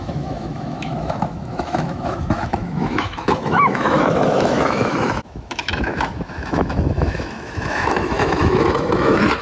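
Skateboard rolling on concrete, a steady grainy rumble from the wheels broken by sharp clacks of the board and trucks striking the ground. Near the end the trucks grind along a concrete curb edge.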